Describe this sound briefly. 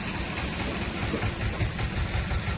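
Band sawmill's drive running steadily at constant speed, an even mechanical hum with no cut being made.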